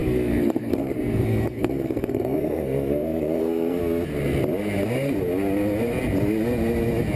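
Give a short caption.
1987 Yamaha YZ490's single-cylinder two-stroke engine, heard from on board while being ridden. The engine note rises and falls over and over as the throttle is opened and closed.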